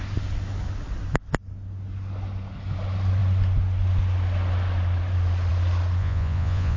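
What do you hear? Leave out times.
Small waves breaking and washing up a sandy beach, the wash swelling and fading at irregular intervals over a steady low rumble.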